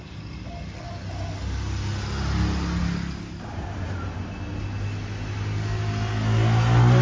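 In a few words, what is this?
traffic, dove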